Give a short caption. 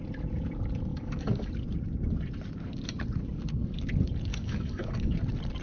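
Water dripping off a wet crab net, with small scattered clicks as hands work blue crabs free of the mesh, over a steady low rumble of wind and water around the boat.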